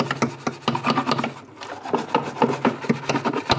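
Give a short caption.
Tap water running and splashing over a plastic washing-machine detergent drawer as it is rinsed clean.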